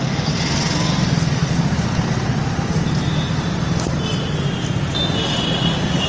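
Steady low hum of a vehicle engine running, with a single sharp click about three and a half seconds in and faint high-pitched tones in the second half.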